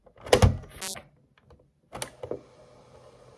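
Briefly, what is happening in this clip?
Clicks and knocks of a cassette being loaded into an Auna RQ-132USB portable cassette player and the deck closed and started.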